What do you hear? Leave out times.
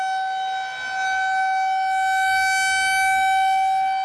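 Federal Signal 2001-130 rotating warning siren sounding a steady tone at a level pitch.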